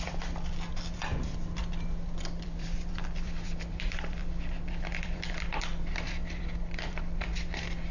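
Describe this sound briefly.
Small paper brownie-mix pouch being torn open and crinkled by hand, a long run of small crackles and rips.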